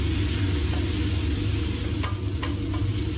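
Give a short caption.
Sliced sausage and onions sizzling in oil on a steel flat-top griddle, stirred and spread by hand, over a steady low hum.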